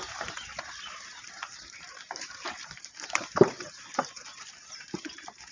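A herd of Makhi Cheena goats moving about on a dirt yard: irregular knocks and scuffs, the sharpest about three seconds in.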